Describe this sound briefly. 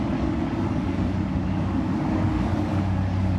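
Komatsu PC200 hydraulic excavator's six-cylinder diesel running steadily under working load as it dumps a bucket of soil into a dump truck and swings back, its engine note shifting slightly with the hydraulic load.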